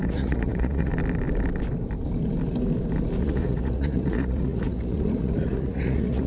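Steady low rumble of wind buffeting the camera's microphone, mixed with tyre noise from a road bike rolling on asphalt, with occasional faint ticks.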